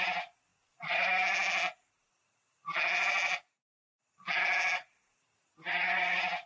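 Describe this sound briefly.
Goat bleating.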